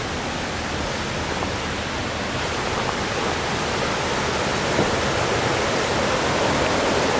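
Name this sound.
stream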